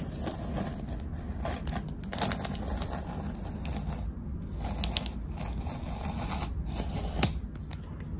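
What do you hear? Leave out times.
A utility knife blade scratching and slicing through plastic packing tape along the seams of a cardboard box, in irregular short strokes, with tape and cardboard tearing and crinkling.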